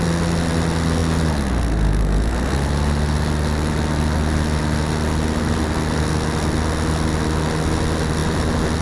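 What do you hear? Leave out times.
Airflow rushing over a key-fob camera mounted on a slope-soaring model glider, with a low humming tone whose pitch follows airspeed.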